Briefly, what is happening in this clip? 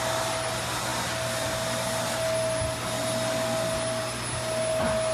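Steady machine whir: even whooshing noise with a constant mid-pitched whine and a low hum, like a motor running, starting abruptly a moment in.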